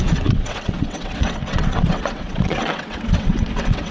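A harnessed horse walking on grass and dirt while dragging a wooden board behind her on her traces: irregular soft hoof steps, the board scraping and bumping along the ground, and scattered light clicks and knocks.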